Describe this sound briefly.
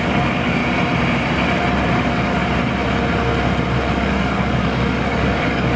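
Engine of a WD3100 crawler rotary tractor running steadily under load while its rotary tiller churns wet paddy mud.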